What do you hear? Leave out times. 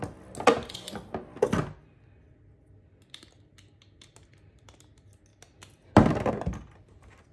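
Spinning Beyblade tops clattering around a plastic Beyblade stadium, rattling and knocking against each other and the stadium walls.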